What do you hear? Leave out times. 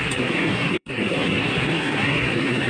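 Steady, loud mechanical rumble with a hiss above it, the kind of running noise a fan or machinery in a kitchen makes.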